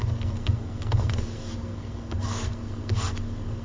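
Stylus tip tapping and scraping on a graphics tablet during handwriting: light clicks at first, then a few longer scratchy strokes as lines are drawn.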